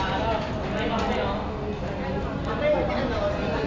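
Background chatter of several people talking in a restaurant, voices at conversational level, with a short click about three seconds in.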